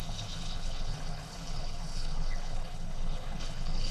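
Low, uneven rumble of a vehicle driving slowly over a grass field, heard from a camera mounted on its hood.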